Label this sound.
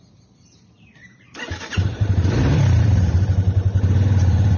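motorcycle engine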